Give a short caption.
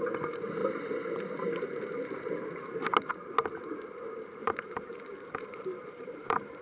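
Underwater sound of a scuba diver's regulator breathing, picked up through the camera housing.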